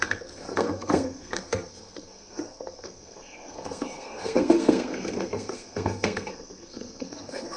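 Plastic parts of a Bambu Lab AMS Lite rotary spool holder handled and fitted onto its housing: scattered light clicks and scrapes, with a louder spell of rubbing about four to six seconds in.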